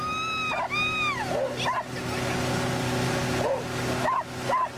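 Dog whining at the boat's stern: two long, high, arching whines, then short yips every second or so. Underneath runs the steady drone of the outboard motor, with wind and water from the wake.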